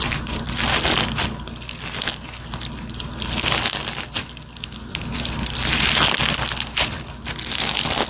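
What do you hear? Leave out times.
Squishy stress ball filled with gel water beads being squeezed and rubbed in the hands: irregular crinkling, crackly squishing noises coming one after another.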